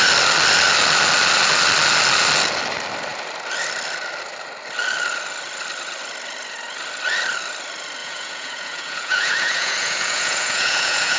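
Brushless motor of a WLToys 124007 RC buggy whining under throttle, with its tyres rushing over artificial turf. It runs loud for about three seconds and then eases off. Three short throttle blips rise in whine about four and a half, seven and a half and nine and a half seconds in, before it goes back to full throttle near the end.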